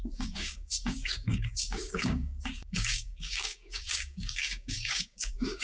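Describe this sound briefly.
Soft, sticky dough being kneaded by hand.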